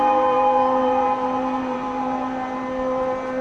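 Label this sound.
ship horn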